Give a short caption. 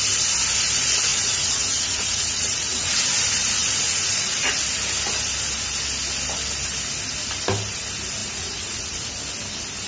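Marinated mutton and sliced onions going into hot mustard oil in a metal kadai.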